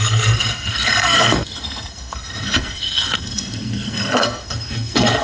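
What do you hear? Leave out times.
Adjustable wrench turning a rusty square nut off the cast-iron base of an 1800s tobacco cutter.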